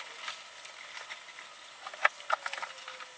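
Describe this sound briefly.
Interior window frame being handled and fitted into the existing window opening: scattered knocks and clicks.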